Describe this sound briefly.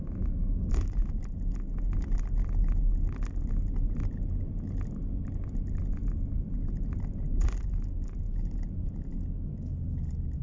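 Car cabin noise while driving: a steady low rumble of engine and tyres on asphalt.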